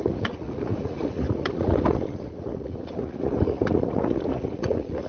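Wind buffeting the microphone over choppy sea water around a small boat, with a few sharp clicks.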